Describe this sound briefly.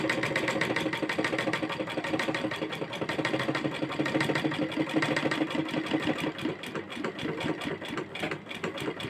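Domestic straight-stitch sewing machine running, the needle stitching steadily through layered blouse fabric to put in the permanent seam of a patch.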